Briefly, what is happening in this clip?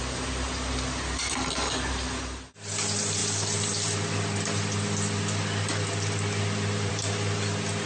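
Potato and chilli pakoras deep-frying in a kadhai of hot oil: a steady sizzle with scattered small crackles over a steady hum.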